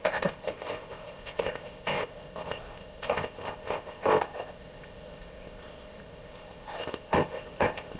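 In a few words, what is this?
spoon scraping ice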